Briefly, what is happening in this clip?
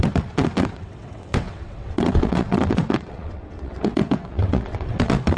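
Aerial fireworks display.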